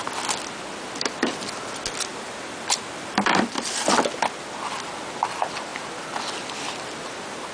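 Hands handling a handmade cardboard journal and tying its cord: scattered light taps, clicks and rustles, with a louder rustling knock about three seconds in.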